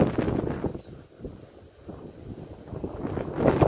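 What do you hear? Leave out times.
Wind buffeting the microphone in irregular gusts.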